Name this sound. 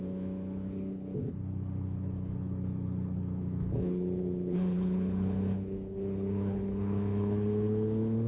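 car engine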